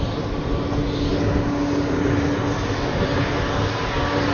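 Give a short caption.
Z 20500 double-deck electric train moving along the platform: a steady electric hum with a constant tone from the traction equipment over the rumble of the wheels.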